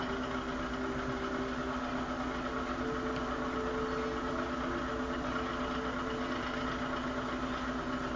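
A steady machine hum with a few held tones, one of them shifting slightly in pitch now and then.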